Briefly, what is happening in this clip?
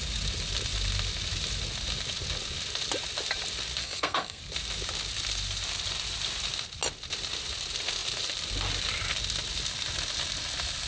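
Steady sizzling hiss from the top of a small wood-burning camp stove, where food wrapped in foil and a kettle are heating, under an uneven low rumble. A few sharp clicks and knocks come from cups and a coffee pot being handled.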